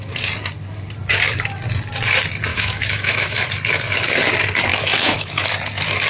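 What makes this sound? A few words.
plastic packet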